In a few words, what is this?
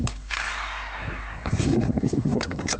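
rifle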